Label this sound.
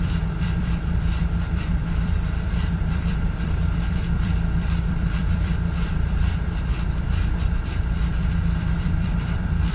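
car engine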